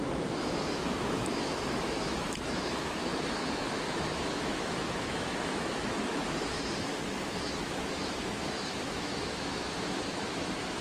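Mountain stream rushing over rocks and through shallow riffles: a steady, even rush of water, with a small click about two and a half seconds in.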